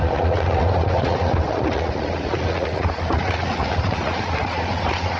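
Indian express train running at speed, heard from an open coach doorway: a steady low rumble of wheels on rail with scattered knocks, and wind rushing past the microphone.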